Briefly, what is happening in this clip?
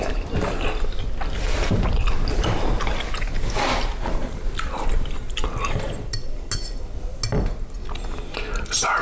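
Close-miked chewing and smacking of a person eating noodles, a dense run of short, wet mouth clicks.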